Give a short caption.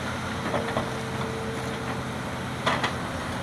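Hitachi Zaxis 470 LCH excavator's diesel engine running steadily as its bucket digs and scrapes through broken rock.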